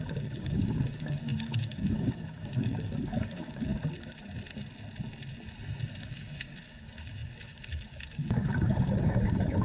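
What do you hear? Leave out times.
Scuba diver breathing through a regulator underwater.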